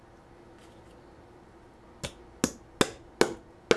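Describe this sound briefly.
Claw hammer driving a nail into a cedar fence-picket board.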